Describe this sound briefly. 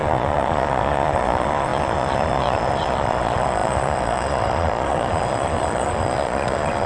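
Electric motor and propeller of a radio-controlled foam Corsair model plane in flight, heard as a steady hiss with a thin high whine.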